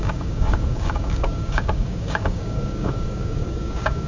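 Ratchet spanner clicking in short, irregular ticks, about two a second, as nuts are tightened down.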